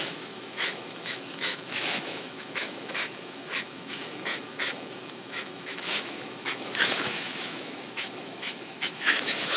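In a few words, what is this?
pen on paper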